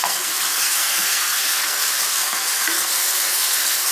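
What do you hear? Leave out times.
Diced lamb sizzling steadily as it fries in oil and soy sauce, stirred with a wooden spatula that knocks against the pan now and then in sharp clicks.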